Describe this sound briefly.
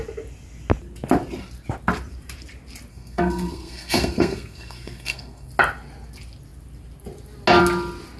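A wooden spoon scraping and knocking against an aluminium pan and a glass dish as thick, sticky papaya sweet is scooped out and pressed into the dish: scattered clatters and taps.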